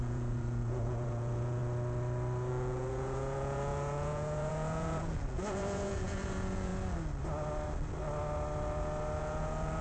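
Onboard sound of a Dallara Formula 3 car's Alfa Romeo four-cylinder racing engine under load, the note climbing steadily as the car accelerates. A sharp break in the note comes about five and a half seconds in; about a second and a half later the revs fall quickly with short blips through downshifts, then climb again near the end.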